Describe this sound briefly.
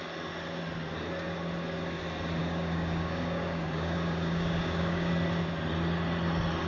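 Kubota M6040 tractor's diesel engine running steadily while it hauls a loaded trailer of rice sacks, growing gradually louder as it comes closer.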